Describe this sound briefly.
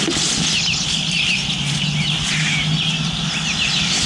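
Plum tree branches and leaves rustling.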